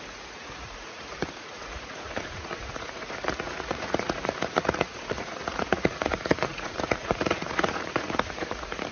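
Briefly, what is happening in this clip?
Steady rain falling through the forest, with many single drops ticking close by.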